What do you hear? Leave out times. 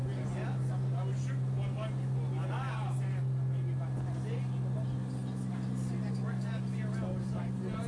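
A dive boat's engine running with a loud, steady low hum, heard from inside the boat's cabin.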